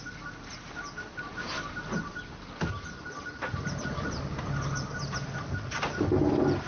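Tropical forest ambience: insects keep up a steady pulsing trill and a high hiss, while many short falling bird chirps sound throughout, with a few sharp clicks. A low hum comes in about halfway through.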